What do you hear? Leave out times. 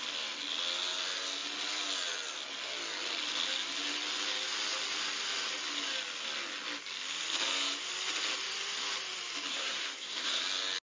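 Electric angle grinder grinding a leaf-spring steel machete blade.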